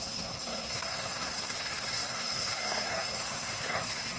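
Aerosol can of foaming AC evaporator cleaner spraying through its extension tube into the evaporator housing. It makes a steady, loud hiss as the foam is dispensed.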